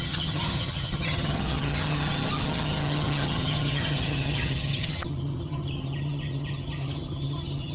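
A motorcycle engine running close by, getting louder about one and a half seconds in and cut off abruptly about halfway through. A quieter steady engine hum follows, with faint bird chirps.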